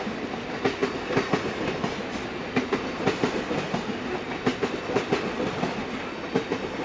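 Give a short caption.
Freight train of enclosed car-carrier wagons rolling past close by: a steady rumble and rattle of steel wheels on the rails, with frequent sharp clicks and knocks from the wheels.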